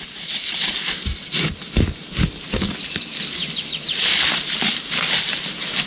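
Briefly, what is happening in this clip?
A shovel thuds dully into sandy soil several times and scrapes, while small songbirds chirp.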